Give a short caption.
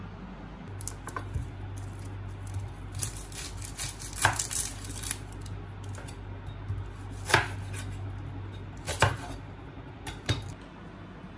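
Kitchen knife cutting onion and green bell pepper on a wooden cutting board.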